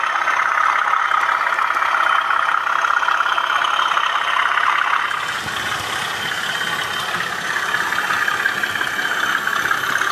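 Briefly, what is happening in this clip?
Model Class 37 diesel locomotive running along the track.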